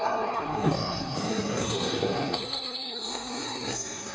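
Game sounds on a basketball court: a ball bouncing on the floor amid the general noise of play in a large hall.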